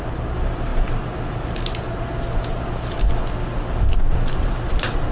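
Trading cards and their packaging being handled and set down on a table: a few scattered light clicks and taps, the sharpest near the end.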